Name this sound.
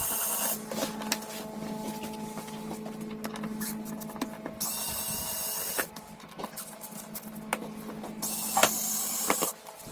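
electric screwdriver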